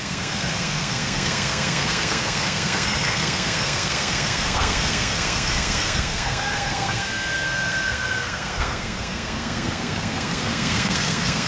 Soundscapes > Nature
Gyodong Island Afternoon – Rural Village Soundscape, Korea
UID: KR-GYODONG-20251122-1640-001 Recorded near Gyodong-eupseong on Gyodong Island, Korea. Rural village soundscape with chickens crowing, dogs barking, occasional car horns, tree leaves moving in the island wind, and small metallic sounds from flag lines swaying.
korea, village, gyodong, wind, chickens, metal, rural, island, dogs, field-recording